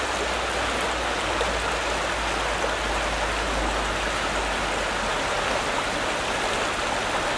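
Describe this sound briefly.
Shallow, fast river water rushing and splashing over stones in a steady, continuous wash.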